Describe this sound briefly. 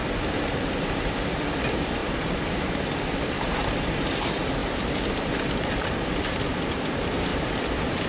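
Pasta boiling in a pot on a camp stove: a steady hissing rush of burner and bubbling water.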